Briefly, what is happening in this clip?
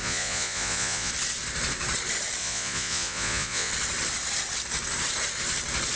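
A river dredge's pump engine runs steadily while its discharge pipe gushes a stream of water and gravel into a truck bed with a continuous rushing hiss. Pebbles clatter and shovels scrape through the wet gravel.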